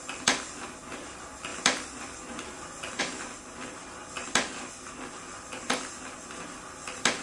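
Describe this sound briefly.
Small 3D-printed plastic marble machine, driven by a servo modified for continuous rotation, looping steel ball bearings.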